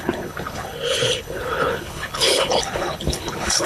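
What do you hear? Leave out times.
Eating sounds from a meal of salmon-head sinigang soup: irregular chewing and slurping, with sharp clicks scattered throughout.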